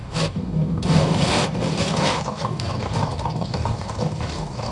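Engine coolant splashing out of a Toyota Camry's radiator through the loosened petcock into a drain pan. A short knock comes just under half a second in, then a steady stream of pouring starts about a second in.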